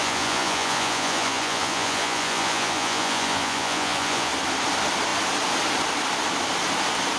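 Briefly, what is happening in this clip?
Heavy tropical downpour: a steady, even hiss of rain pouring down.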